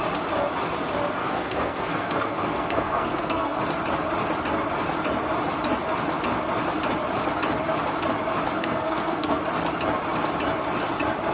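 Automatic roll-type welded wire mesh machine running: a steady mechanical clatter with a quick, uneven series of sharp clicks as the mesh is spot-welded and fed onto the roll.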